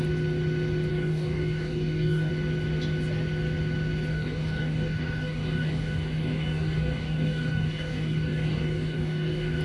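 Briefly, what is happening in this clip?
Steady drone of an airliner cabin: a constant low hum with a few higher steady tones from the aircraft's running systems.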